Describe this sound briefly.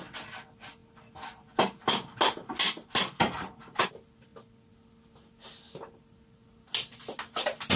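Scattered knocks and clattering in several bunches.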